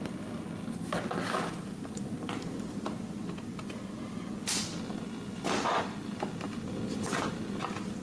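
Plastic foil blind bag crinkling in a few short, irregular bursts as it is handled, over a low steady hum. Near the end a rapid pulsing call begins.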